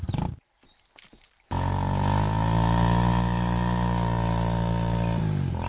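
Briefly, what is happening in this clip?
Motorcycle engine running at high, steady revs.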